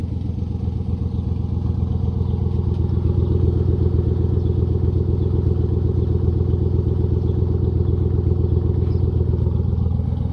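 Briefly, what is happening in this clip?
Chevrolet Silverado 1500 engine cold-starting through a Stainless Works Redline Series cat-back exhaust with dual tips, after sitting all night.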